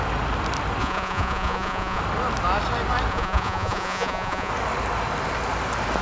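Semi tractor burning: a steady rushing roar over a low rumble, with scattered crackles and pops from the fire.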